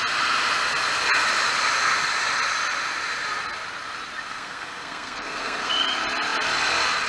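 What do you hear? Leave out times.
Motorcycle riding on a wet road in traffic: steady engine, wind and tyre noise.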